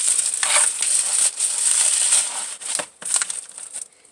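Plastic packaging crinkling and rustling as a padded mailer is handled and a clear plastic bag is pulled from it. It runs continuously for about three seconds, then breaks into a few separate crinkles and quietens near the end.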